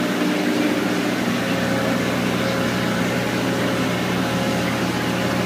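Steady electrical hum with an even hiss from running aquarium equipment, unchanging throughout.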